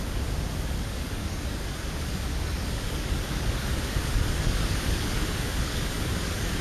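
Steady rushing noise, heaviest and most uneven in the low rumble, typical of wind buffeting an outdoor microphone. There is a brief crackle right at the start.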